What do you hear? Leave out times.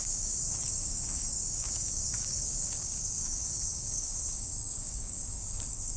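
Steady, high-pitched insect chorus that carries on unbroken, over a low rumble of wind and handling noise on the microphone.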